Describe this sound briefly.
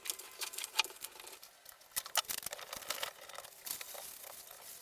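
Small wooden parts are handled and fitted, and a band clamp is drawn tight around a glued-up wooden box, giving scattered clicks, knocks and rubbing.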